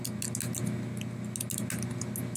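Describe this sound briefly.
Typing on a computer keyboard.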